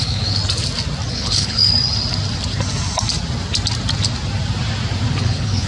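Steady low rumble like distant motor traffic, with a few faint high chirps and a short run of sharp clicks about halfway through.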